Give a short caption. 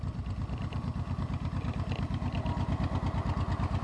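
Motorcycle engine running at low speed with a low, even pulsing beat that grows louder.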